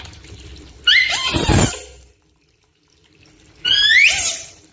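Two short, shrill squeals from a baby monkey, one about one and a half seconds in and another about three seconds later, each sliding in pitch.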